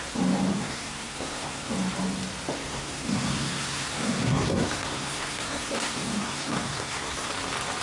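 Sliced onions sizzling in butter in a frying pan: a steady crackling hiss, with a few light clicks of a spoon in the pan.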